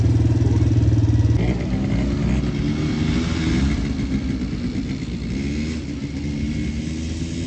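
ATV (quad bike) engines running. First comes a loud, steady engine note heard up close from the bike being ridden. About a second in it gives way to quieter quad engines whose pitch rises and falls as they ride around the track.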